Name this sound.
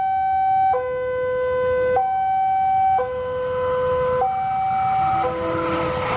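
level crossing alarm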